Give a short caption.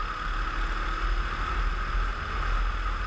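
Go-kart engine running hard, heard from a camera mounted on the kart, its pitch rising and falling with the throttle through the corners. A heavy low rumble of wind buffeting on the microphone runs underneath.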